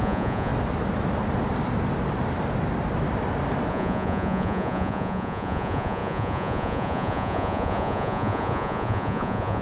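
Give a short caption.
Engines running at low speed, their hum shifting in pitch a few times, over steady outdoor noise.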